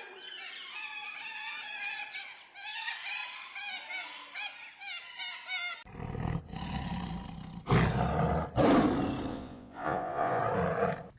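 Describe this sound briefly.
Otters chirping and squeaking in quick, high, repeated calls.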